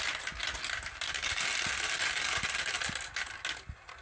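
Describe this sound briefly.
Marbles rolling and clattering through a plastic marble run.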